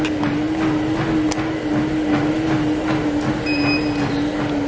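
Treadmill in use: a steady motor hum with the regular thud of a runner's footfalls on the belt, about three a second.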